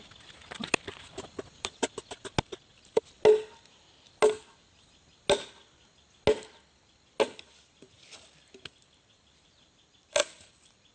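Machete blade chopping into a green, freshly cut neem branch: a run of sharp chops about a second apart, then a pause of about three seconds before one last chop near the end.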